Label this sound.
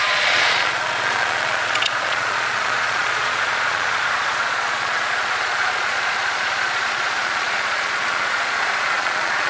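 scooter engine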